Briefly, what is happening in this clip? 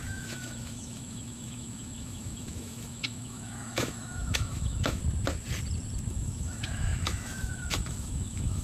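Chickens calling, with a rooster crowing several times.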